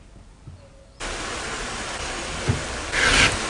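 Sheets of paper being slid and rubbed over a cutting mat, heard as two rustling scrapes in the last second, the second starting with a sharp tap. Under them is a steady hiss that sets in suddenly a second in.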